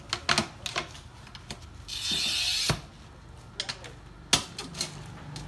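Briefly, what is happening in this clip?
Glass cutter scoring clear sheet glass along a straightedge.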